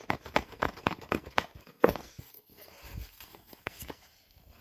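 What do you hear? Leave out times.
Cardboard box and its packaging being handled as a hinged knee brace is pulled out: irregular rustling and crinkling with sharp clicks and scrapes.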